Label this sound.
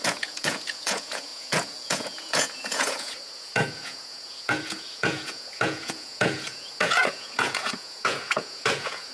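hand tool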